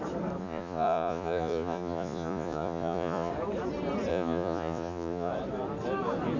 frankfurt/main: matthias-beltz-platz - the city, the country & me: in front of a kiosk
people enjoying a beer at a small kiosk
the city, the country & me: june 4, 2015